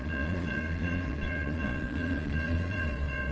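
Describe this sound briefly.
Freight train of container wagons rolling past, a continuous rumble of wheels on rails, with a steady ringing of several high tones over it throughout.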